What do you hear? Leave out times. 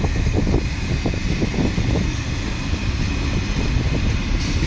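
Locomotive-hauled passenger train departing, its coaches rolling past with a steady low rumble and irregular wheel clicks over the rail joints.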